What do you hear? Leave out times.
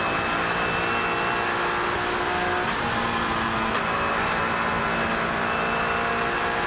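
Porsche 997 GT3 Cup race car's flat-six engine at racing speed, heard from inside the cockpit.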